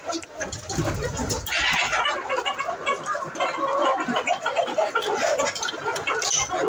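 A flock of Fayoumi chickens clucking and calling in a steady jumble, with louder bursts about one and a half seconds in and near the end.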